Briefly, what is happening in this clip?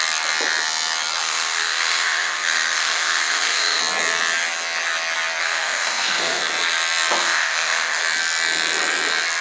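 Electric hair clippers running with a steady buzz while cutting the short hair at the back of the neck.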